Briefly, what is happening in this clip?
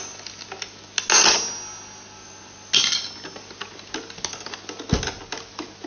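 Free-improvised accordion playing made of sparse, sharp clicks and taps on the instrument, each with a short ring.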